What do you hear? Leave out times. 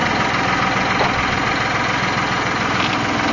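Farm tractor's diesel engine running steadily while its front-loader hydraulics work a grapple to pick up and lift a log.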